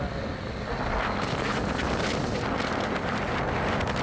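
Wind buffeting the microphone on a moving motorcycle, over engine and road noise; the rush grows louder about a second in.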